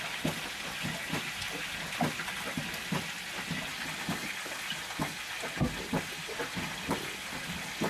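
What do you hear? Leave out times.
Chicken pieces frying in a pan over an open wood fire: a steady sizzle with frequent crackles and pops.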